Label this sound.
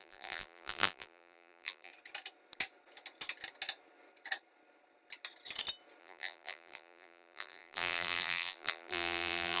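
table saw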